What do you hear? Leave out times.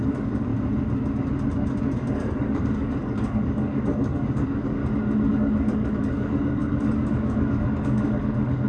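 Tobu 6050 series electric train running at speed, heard from inside the front car.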